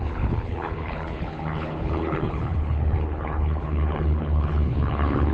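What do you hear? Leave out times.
Wind buffeting the microphone on open water: a steady low rumble.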